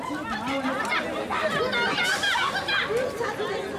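Overlapping chatter of several high-pitched, mostly female voices calling out at once during a wheelchair basketball game, with no single speaker standing out.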